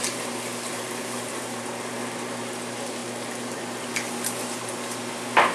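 Soy milk simmering and bubbling in a frying pan over a gas flame, over a steady low hum. A few brief sharp sounds from stirring the pan, the loudest near the end.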